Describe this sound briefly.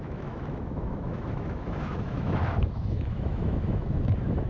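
Wind buffeting the microphone of a pole-mounted camera on a flying tandem paraglider: a steady, loud low rumble with a few stronger gusts.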